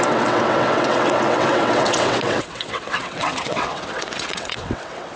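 A steady machine hum with several fixed tones that cuts off abruptly about two seconds in. After it, two young dogs play, with a few short, sharp sounds over the next two seconds.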